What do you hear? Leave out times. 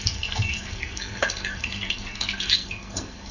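Water draining and dripping from a tilted stainless-steel strainer of soaked, sprouted moong beans into a steel bowl below.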